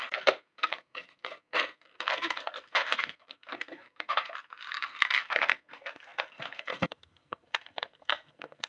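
Hands rubbing and twisting an inflated long latex modelling balloon, the rubber giving short, irregular rubbing and scrunching sounds, with one sharp click about seven seconds in.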